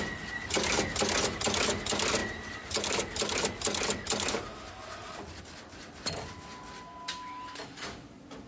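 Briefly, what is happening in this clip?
Automatic through-hole component insertion machine running.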